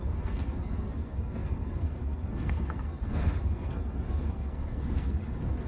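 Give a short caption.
Optare Versa single-deck bus heard from inside the passenger cabin.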